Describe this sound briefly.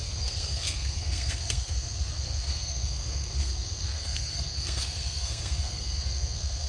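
A steady high-pitched drone of forest insects, with a low rumble underneath and a few brief clicks and rustles.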